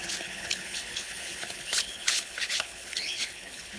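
Tarot cards being handled and shuffled: a scatter of faint, light clicks and taps of card on card.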